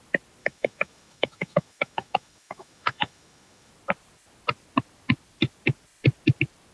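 Stylus tapping and clicking against a pen tablet or screen while words are handwritten: a quick, irregular run of faint clicks, a few per second.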